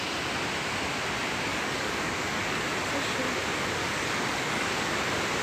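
White water of the Storforsen rapids rushing and crashing against rocks: a loud, steady, even rush.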